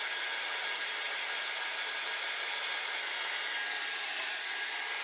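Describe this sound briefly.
Hand-held hair dryer blowing steadily, drying a wet watercolour wash on paper; a thin steady whine sits over the rush of air, its tone shifting slightly as the dryer is moved about.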